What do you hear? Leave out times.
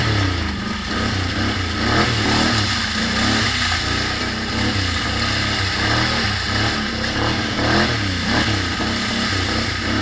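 ATV engine running as it is ridden, the revs rising and falling again and again with the throttle.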